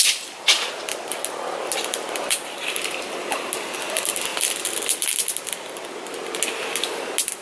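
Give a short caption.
Wood fire under a wok crackling, with sharp irregular pops and snaps.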